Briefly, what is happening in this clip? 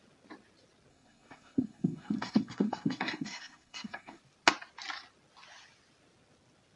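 Knife sawing through a slice of soft white bread on a paper plate: two runs of quick back-and-forth strokes.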